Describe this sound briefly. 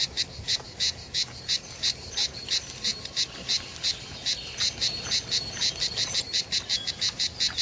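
Cicadas singing.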